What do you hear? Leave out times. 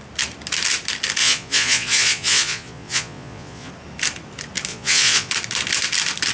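Dayan Zhanchi 3x3 speedcube being turned fast in a timed solve: rapid bursts of plastic clicking and clacking with short pauses between them.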